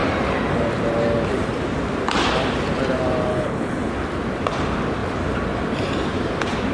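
Sharp cracks of baseball batting practice at a ballpark: four cracks about two and a half seconds apart, the loudest near the start and near the end, over steady background noise and distant voices. The last crack comes right after the pitcher's delivery, bat meeting the pitched ball.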